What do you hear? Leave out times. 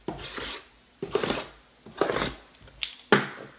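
A lint roller rolled back and forth over a table mat.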